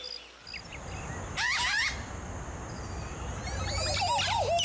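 A bird calling: a short, rapid warbled phrase about one and a half seconds in, then a longer, lower, more complex warbling phrase near four seconds, over steady background ambience. Faint, evenly spaced high chirps fade out in the first second.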